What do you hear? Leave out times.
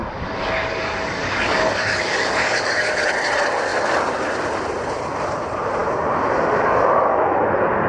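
Military jet aircraft passing one after another.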